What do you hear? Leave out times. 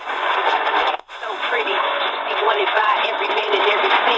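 Distant AM stations' talk coming from the small speaker of a C.Crane CC Skywave portable radio on the evening mediumwave band, thin and cut off above and below like telephone audio. It is broken by five brief silent dropouts as the radio is stepped up from 1650 to 1680 kHz, where it settles on WPRR, Grand Rapids.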